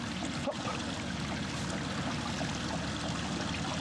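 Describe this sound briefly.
Garden water feature running, a steady stream of splashing, flowing water.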